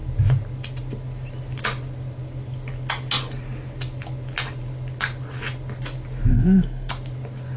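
Scattered short, sharp wet clicks of lip smacking and finger licking, the fingers sticky with peanut butter, jelly and maple syrup, with a brief low hum from the eater about two-thirds of the way in. A faint steady low hum sits underneath.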